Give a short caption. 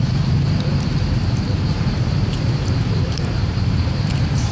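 Forest ambience: a steady low rumble and a thin, steady high hum.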